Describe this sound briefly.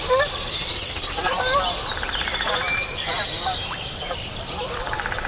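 Several songbirds calling and singing at once.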